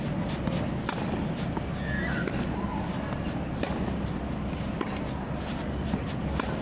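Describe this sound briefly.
Tennis ball being struck back and forth in a baseline rally.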